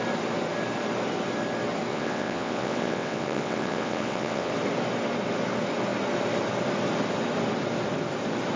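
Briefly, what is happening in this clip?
Airbus A340-600's four Rolls-Royce Trent 500 jet engines at takeoff power, a loud, steady jet noise as the airliner rolls down the runway, lifts off and climbs away.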